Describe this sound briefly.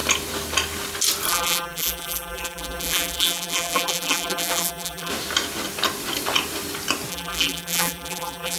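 Close-miked chewing and crunching of gingerbread, a string of small crisp crunches and mouth clicks, over a faint steady hum.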